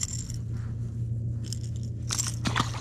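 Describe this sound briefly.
Steady low hum under scattered clicks, scrapes and rustles of handling.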